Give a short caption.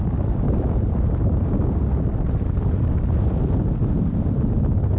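Steady rush of wind buffeting the microphone of a hang glider in flight, a deep, even rumble with no breaks.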